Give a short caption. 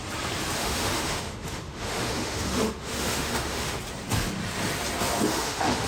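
Rustling and scraping of packaging being handled.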